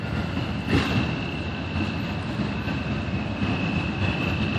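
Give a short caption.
Motorcycle and vehicle engines rumbling in a slow-moving procession, with a steady high-pitched whine above them.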